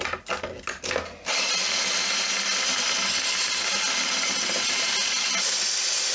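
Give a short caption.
DeWalt cordless drill spinning a diamond hole saw through wet porcelain tile.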